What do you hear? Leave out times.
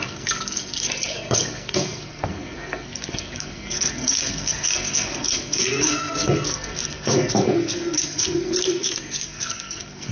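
A knife blade scraping scales off a whole red fish, giving rapid, irregular scratchy clicks. Water in a plastic tub in a metal sink splashes and drips now and then.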